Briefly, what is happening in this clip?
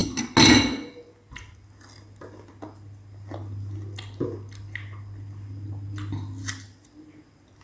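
A person eating and chewing with scattered faint crunchy mouth clicks.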